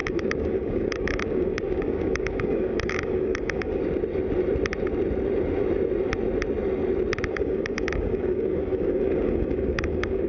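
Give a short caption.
Steady loud wind and road rush heard through a GoPro Hero 3+ camera housing while riding a road bicycle at race pace.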